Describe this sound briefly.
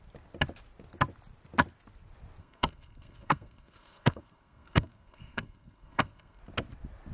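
A hatchet chopping through a small green sapling near its base, strike after strike.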